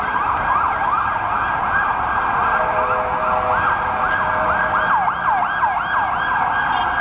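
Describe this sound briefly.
Emergency vehicle sirens sounding over city traffic: fast repeating yelping sweeps, with slower rising-and-falling wails overlapping at times.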